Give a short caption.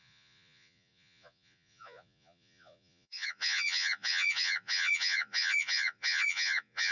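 Grey francolin calling.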